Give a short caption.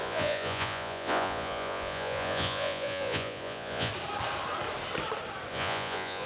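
A basketball being dribbled and bouncing on a hardwood gym floor, a scatter of sharp knocks, with short high squeaks of sneakers on the hardwood coming in clusters.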